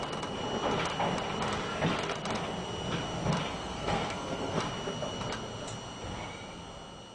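R42 subway car running through a tunnel, its wheels clicking over rail joints about every two-thirds of a second over a steady rumble, with a constant high-pitched tone.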